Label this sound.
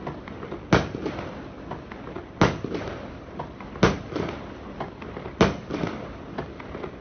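fireworks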